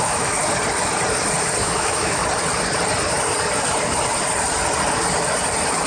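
Wide waterfall pouring over rock ledges into a pool: a steady, even rushing of falling water.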